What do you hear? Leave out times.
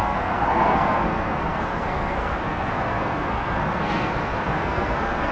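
Steady outdoor background noise: an even low rumble with a fainter hiss above it, with no single distinct sound standing out.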